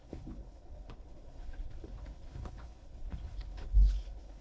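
Handling noise: scattered light clicks and taps, then two dull low thumps about three and a half seconds in as the camera is handled.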